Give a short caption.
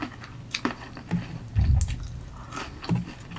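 Close-miked biting and chewing of corn on the cob coated in mayonnaise and crushed hot Cheetos: irregular crunches of the kernels and crisp coating.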